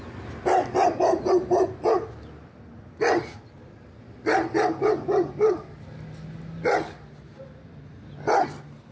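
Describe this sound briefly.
A dog barking over and over: quick runs of three to five barks alternate with single barks, separated by short pauses.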